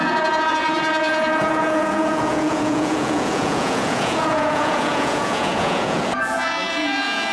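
Keihan electric train horn sounding one long, steady blast that fades out about three seconds in, giving way to the rushing, clattering noise of a train running past. A second horn blast starts abruptly about six seconds in.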